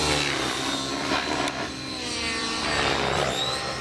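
Align T-Rex 700 nitro RC helicopter flying aerobatics: its nitro glow engine and rotor blades run steadily, the pitch sweeping up and down several times as it manoeuvres.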